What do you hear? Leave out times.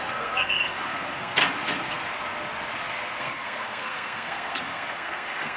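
Outdoor field ambience: a steady hiss of wind and distant road traffic.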